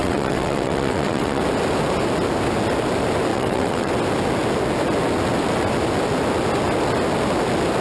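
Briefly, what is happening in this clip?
Steady rush of wind and road noise on a camera mounted low on a motorcycle's front fairing at road speed, with tyre noise on asphalt and no engine note standing out.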